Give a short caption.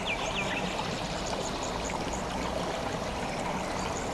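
River water flowing steadily.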